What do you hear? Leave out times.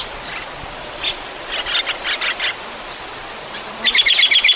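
Daurian starling calling: a string of short, sharp chirps and notes.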